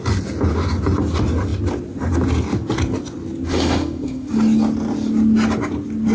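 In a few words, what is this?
hand handling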